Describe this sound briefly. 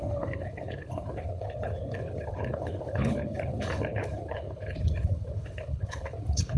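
Tomatoes and chopped red peppers simmering in a large pan over a wood fire.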